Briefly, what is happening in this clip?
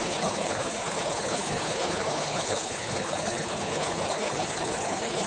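Steady, even rushing noise with no breaks or rhythm, like moving air or a running machine.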